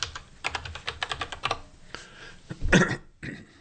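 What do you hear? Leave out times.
Rapid typing on a computer keyboard, a fast run of key clicks.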